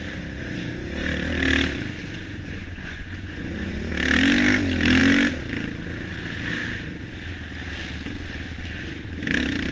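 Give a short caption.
Off-road race vehicle's engine running hard, swelling into loud revs several times as the rider gets on the throttle, with rattling and scraping as the machine bounces over a rocky trail.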